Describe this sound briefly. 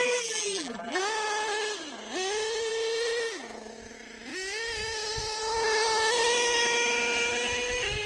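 Nitro RC truck's small two-stroke glow engine driven in repeated throttle bursts. The pitch climbs to a high whine, holds briefly and drops back toward idle between bursts.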